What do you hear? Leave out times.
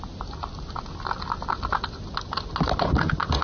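A pen stirring a soft soap and salt slime mixture in a clear plastic cup: quiet, irregular clicks and taps of the pen against the cup.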